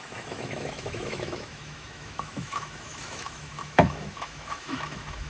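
Soap being stirred into liquid in a small plastic cup: small scraping, sloshing and handling clicks, with one sharp knock about three and a half seconds in.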